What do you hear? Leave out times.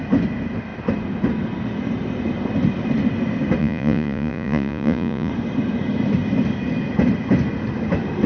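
Russian Railways passenger coaches of the Nice–Moscow express rolling past on the track, a steady rumble with quick clickety-clack of wheels over rail joints.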